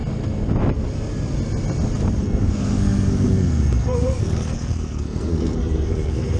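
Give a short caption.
Motorcycle engine running with wind noise on a helmet-mounted camera.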